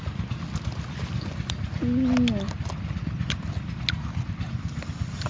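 A child's short vocal sound, a brief hum-like syllable that falls slightly in pitch, about two seconds in, over a steady low rumble with scattered small clicks from handling the peppers and the bottle.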